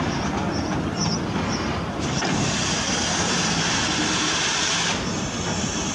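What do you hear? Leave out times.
Henbury, a Peckett saddle-tank steam locomotive, working slowly with a rake of wagons.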